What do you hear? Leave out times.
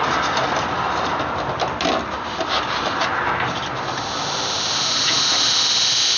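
Grizzly 2x42 belt grinder grinding a steel wrench against its abrasive belt: a rough, hissing grind of metal on the belt.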